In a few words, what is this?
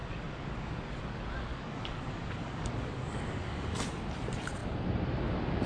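ocean surf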